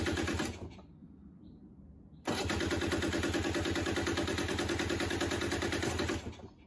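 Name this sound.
motorcycle starter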